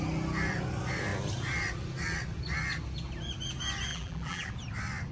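A bird calling over and over, about two calls a second, with short higher chirps from another bird about midway, over a steady low hum.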